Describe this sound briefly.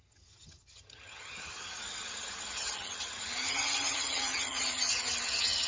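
Dremel rotary tool running at high speed and cutting, its whine wavering in pitch under load with a grinding hiss, used to cut the old cells out of a Milwaukee M18 battery pack.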